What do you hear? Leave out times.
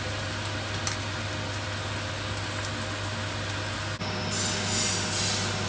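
Oil sizzling in a frying pan as small whole fish fry in it, over a steady low hum.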